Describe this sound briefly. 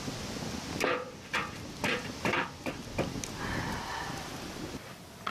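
Wood fire crackling in a steel fire ring, with scattered sharp pops.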